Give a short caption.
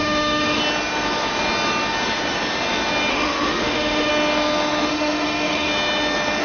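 BIMA 810 CNC machining centre routing a plywood panel: the router spindle runs with a steady high whine of several held tones over the rushing noise of the cutter in the wood.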